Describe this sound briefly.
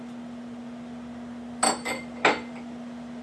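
Scattered sharp clinks of kitchen utensils and a glass bottle being handled.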